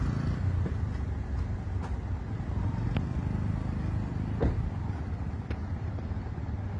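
Motor vehicle engine running, a steady low rumble, with a sharp click about four and a half seconds in.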